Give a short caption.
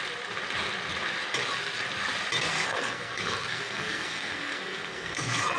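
Sliced onions sizzling steadily in hot oil in a wok, stirred with a spatula that scrapes and taps the pan now and then. The onions are being fried down to crisp brown beresta.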